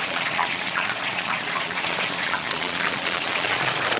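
Hot oil sizzling steadily in a frying pan, a dense crackle of many small pops over a steady hiss.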